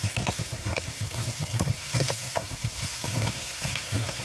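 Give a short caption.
Strips of zucchini sizzling in hot oil in a wok, the sizzle starting suddenly as they are tipped in. Wooden spatulas scrape and knock against the pan as the zucchini is stir-fried.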